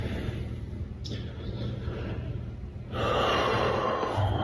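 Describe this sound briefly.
A man's breathing as he recovers between sets of push-ups: soft breaths.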